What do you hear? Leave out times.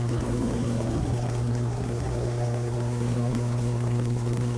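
A small plane's engine and propeller droning steadily inside the cockpit, a loud constant low hum with higher tones fading in and out above it, during the approach to land.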